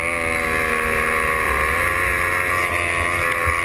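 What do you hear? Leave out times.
C class racing hydroplane's two-stroke outboard engine running flat out, heard from on board the boat.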